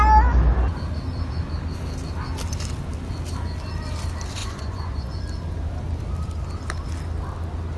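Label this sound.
cat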